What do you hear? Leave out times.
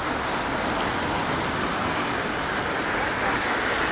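Steady city street noise with passing traffic.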